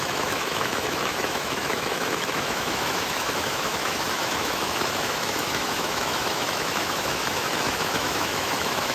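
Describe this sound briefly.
Heavy tropical rain falling hard and steadily, heard from under a camping flysheet tarp as it hits the tarp overhead and the waterlogged ground.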